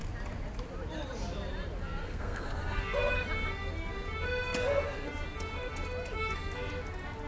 Plaza el Descanso, Valparaíso, Chile - evening ambience
evening ambience at Plaza el Descanso, Valparaíso. At night time, tourists, locals, buskers and jugglers come here to chill and play. The place has its name (descanso means rest, break, recreation) from funeral processions, which used to stop here and have a rest on their way up to the cemetery on the hill
(SD702, DPA4060)
25 November 2015, 21:05